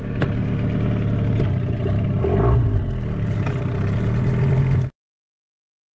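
Hidea 15 hp outboard motor on an inflatable boat running steadily underway, with a brief change in engine pitch about two and a half seconds in. The sound cuts off abruptly about five seconds in.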